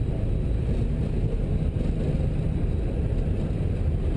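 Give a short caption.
Steady low cockpit rumble of an Airbus A320 rolling out on the runway just after touchdown, easing slightly as the aircraft slows.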